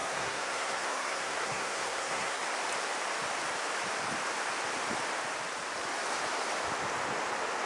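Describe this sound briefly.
Steady rush of flowing water, an even, unbroken noise without the rise and fall of waves.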